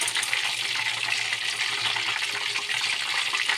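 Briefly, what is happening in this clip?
Battered chicken pieces deep-frying in hot oil in a wok: a steady sizzle with dense crackling of the bubbling oil.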